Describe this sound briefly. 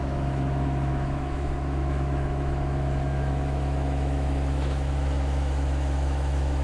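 Compact tractor-loader-backhoe's engine running steadily at a constant speed close by.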